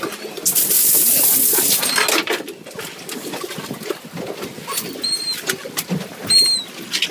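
Aboard a small boat at sea while a fish is fought on rod and reel: a rush of wind on the microphone for about a second, a sharp knock shortly after, then two short high chirps in the second half.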